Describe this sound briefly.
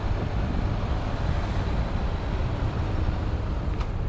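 Riding a motorcycle through city traffic: the bike's engine runs at a steady cruise under constant wind and road rumble, with the engines of surrounding cars and scooters mixed in.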